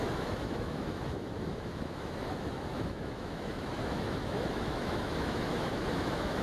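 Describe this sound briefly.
Iguaçu Falls' cascades and the rapids below them rushing: a loud, steady wall of falling and churning water, with wind buffeting the microphone.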